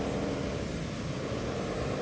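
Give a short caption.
Radio-controlled model wheel loader working in sand.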